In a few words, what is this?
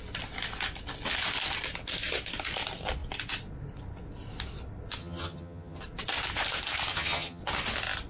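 plastic packaging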